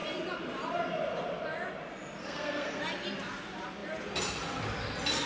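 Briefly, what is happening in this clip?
Players shouting and cheering in an echoing indoor arena, with sticks and the ball knocking on the floor.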